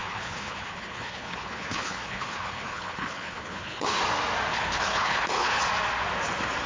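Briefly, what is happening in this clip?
Tennis balls struck with a racket and bouncing on a hard court.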